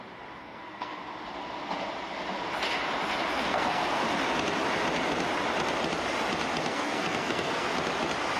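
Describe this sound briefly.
A Keisei electric train passing through a station at speed, its wheels clattering over the rail joints.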